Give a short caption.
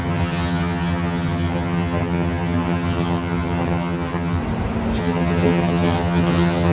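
Steady heavy city road traffic: a continuous rumble of passing cars and other motor vehicles.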